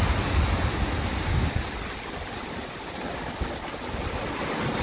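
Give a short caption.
Small sea waves washing and breaking around rocks.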